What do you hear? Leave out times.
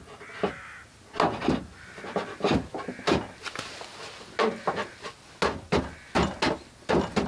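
Wooden boards of a TROBOLO KersaBœm toilet kit being slotted together and pushed into place by hand: a long run of irregular wooden knocks and clacks.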